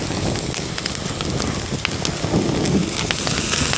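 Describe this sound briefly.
Wood fire crackling with sharp pops under a grill rack, and burger patties sizzling on the grate.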